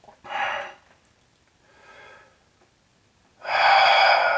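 A man's breathing: a short breath about half a second in, a faint one around two seconds, then a long, louder exhale near the end.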